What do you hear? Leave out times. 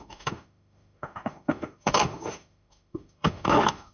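Copra (coconut meat) being pried out of a coconut half-shell by hand: quick runs of short cracking and scraping strokes, broken by brief pauses.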